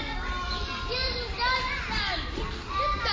soundmap: köln/ nrw
rollender ball, kinderstimmen, mittags am kindergarten - karl korn strasse
project: social ambiences/ listen to the people - in & outdoor nearfield recordings
karl-korn str, 1 June 2008, 09:00